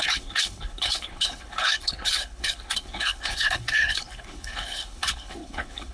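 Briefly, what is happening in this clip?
Chopsticks clicking and scraping against an opened metal tuna can, many small irregular taps, with chewing in between.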